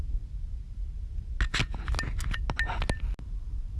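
Wind rumbling on the microphone, then a quick run of about eight sharp clicks and knocks in under two seconds: handling noise as the camera is moved.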